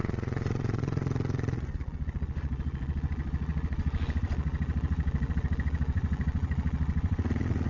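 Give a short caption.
ATV engine running steadily at low speed, heard close up.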